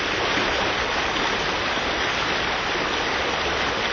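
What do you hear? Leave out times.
Floodwater rushing through a street: a steady hiss of flowing water with no single events.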